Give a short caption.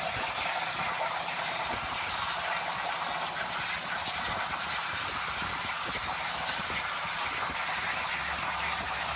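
CNC plasma cutter cutting: a steady hiss from the plasma torch over a low machine hum.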